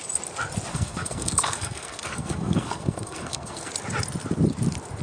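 Dogs playing in long grass, giving brief whines, over irregular low thumps of footsteps.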